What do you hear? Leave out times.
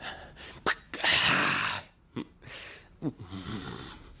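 A person's short breathy vocal noises.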